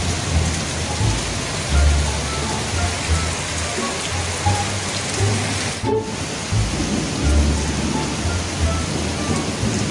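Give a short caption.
Heavy tropical downpour: a steady, dense hiss of rain falling on trees, ground and roofs.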